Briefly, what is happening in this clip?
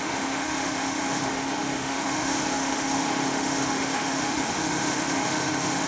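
Petrol engine of a Remet RS80 branch logger running steadily.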